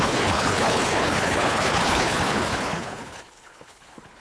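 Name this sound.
river rapids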